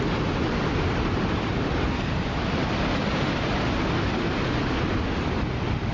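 Steady rushing roar of a large waterfall, Niagara's Horseshoe Falls, with wind on the microphone.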